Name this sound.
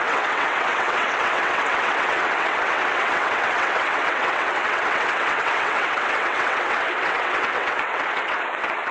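audience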